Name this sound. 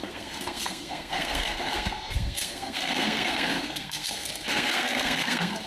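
plastic bag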